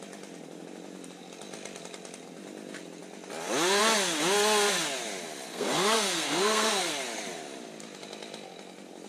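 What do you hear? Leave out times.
Husqvarna 550 XP Mark II two-stroke chainsaw idling and being revved up in short repeated bursts, the engine note rising and falling with each blip, with steady idling between the bursts.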